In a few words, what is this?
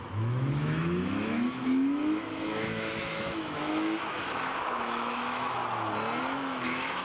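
car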